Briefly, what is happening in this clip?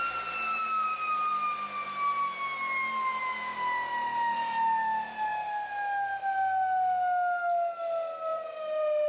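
Electric-motor-driven ReGenX generator rig running with a steady high whine over a low hum.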